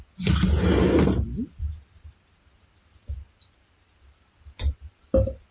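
Milk poured into the simmering sauce, a short rushing pour of about a second. Two light knocks follow near the end.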